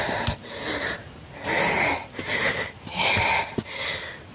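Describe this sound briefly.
Hiker breathing hard on a steep uphill climb.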